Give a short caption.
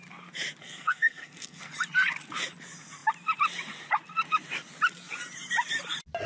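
Dog whining and yipping in many short, high cries, one after another.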